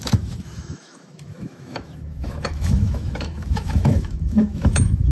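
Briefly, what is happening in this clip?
Horse trailer's gate and door hardware being handled: a series of sharp metal knocks and clanks.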